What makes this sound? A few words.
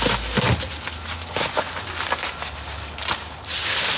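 plastic bag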